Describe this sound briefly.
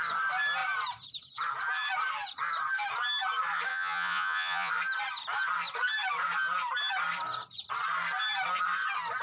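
A brood of newly hatched Muscovy ducklings peeping continuously, many rapid high calls overlapping.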